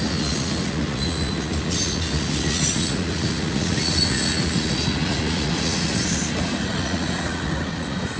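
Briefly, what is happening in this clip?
Florida East Coast freight train rolling past on a curve: a steady rumble of wheels on rail, broken by repeated high-pitched wheel squeal.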